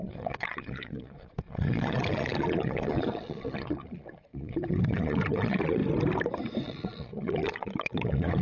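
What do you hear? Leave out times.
Scuba diver breathing underwater through a regulator.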